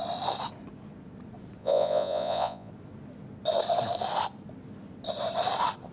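A mimicry artist's mouth-made imitation of a mechanical sound: four harsh, rasping bursts, each under a second long, repeating about every two seconds.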